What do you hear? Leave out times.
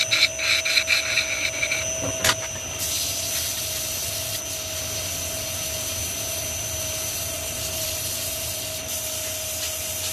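Wood lathe running, with rubbing and scraping against the spinning wood. The sound changes abruptly several times.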